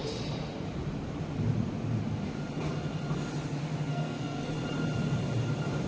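Alstom Citadis 302 low-floor tram pulling into a covered station and rolling slowly past, humming steadily with faint high whining tones. A brief hiss at the start.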